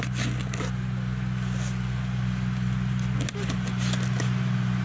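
A large knife cutting through cooked seer fish, with a few sharp taps of the blade on the work surface, over a steady low hum.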